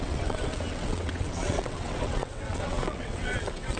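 Wind buffeting the microphone, a low steady rumble, with voices of people close by in a crowd.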